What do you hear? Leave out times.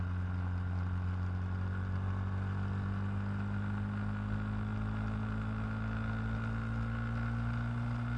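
Honda Grom's 125 cc single-cylinder engine running under way, heard from the moving bike over wind and road noise.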